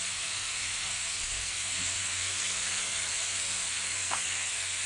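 Food sizzling steadily as it stir-fries in a metal wok, with a low steady hum underneath.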